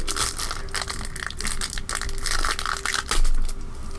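Cellophane wrapper of a trading-card pack crinkling and tearing as it is opened by hand, with irregular crackles; a single loud thump on the table about three seconds in.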